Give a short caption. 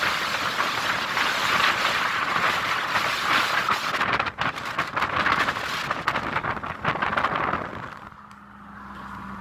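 A car driving at speed, with wind rushing past and buffeting the microphone over the road noise in uneven gusts.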